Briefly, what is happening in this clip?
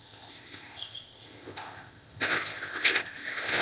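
Small birds singing faintly, a scatter of short, high chirps.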